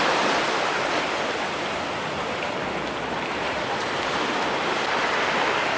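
Sea surf washing onto a beach: a steady rushing noise, slightly louder near the start.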